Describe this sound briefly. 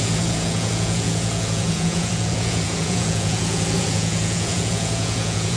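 Electric sheep-shearing machine, its handpiece driven from an overhead motor, running steadily while cutting through a sheep's fleece: a constant low hum with a thin high whine.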